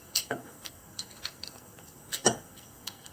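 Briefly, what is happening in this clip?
Small pliers working a scale cut from tin-can metal, bending down its corners: a scatter of short, sharp metallic clicks and taps at irregular intervals.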